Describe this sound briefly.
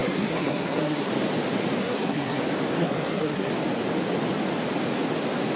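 Steady rush of ocean surf breaking, an even hiss with no single wave standing out.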